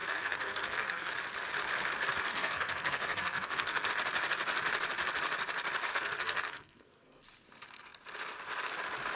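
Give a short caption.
A white cup handled right against the microphone, making a dense, rapid scratching and rattling.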